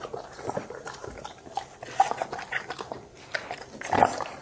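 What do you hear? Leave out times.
A Doberman and a bulldog chewing and eating pieces of food off wooden boards: a steady, irregular run of mouth smacks, crunches and clicks of teeth, with a few louder clacks.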